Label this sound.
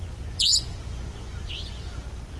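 nightjar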